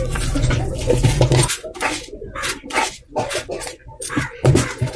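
Kitchen handling noises: a run of light clicks, taps and dry rustles as small containers are set down and dried red chillies are put into a plastic spice tray.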